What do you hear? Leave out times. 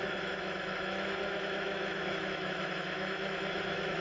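Multirotor drone's electric motors and propellers heard from its own on-board camera.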